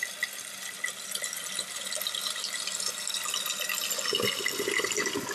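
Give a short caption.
Toilet tank refilling: the fill valve hisses as water runs into the tank, growing louder.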